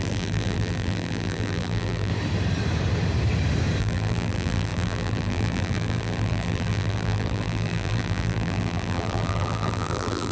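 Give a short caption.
Freight cars of a CSX mixed freight train rolling past close by at a steady speed, steel wheels clattering over the rail joints in a continuous clickety-clack.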